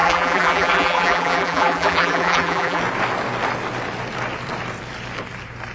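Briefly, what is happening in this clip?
A large seated audience applauding.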